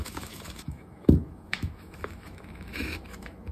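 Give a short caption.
Plastic food pouch crinkling and rustling as it is torn open and the frozen patties are pulled out.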